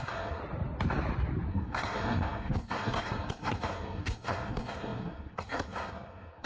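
Shotguns firing at driven pheasants: a rapid, irregular volley of more than a dozen shots over about seven seconds, some only a fraction of a second apart, each leaving an echo. The loudest shots come near the end.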